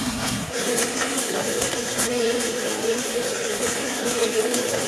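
Wooden spoon stirring flour into thick chocolate batter in a stainless steel saucepan: soft scrapes and light taps against the pan, over a steady low hum that starts about a second in.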